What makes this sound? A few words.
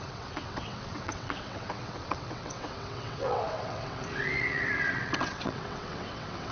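birds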